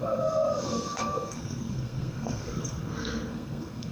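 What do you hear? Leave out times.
Computer keyboard keystrokes.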